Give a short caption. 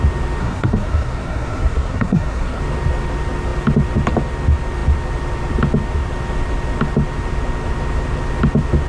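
Computer mouse buttons clicking, about a dozen sharp clicks at irregular intervals, as files are selected, right-clicked and deleted. Under the clicks runs a steady hiss with a faint electrical whine.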